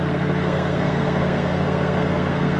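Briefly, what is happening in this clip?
Diesel multiple unit idling at the platform with a steady low drone, with short air hisses from its air brakes or pneumatics.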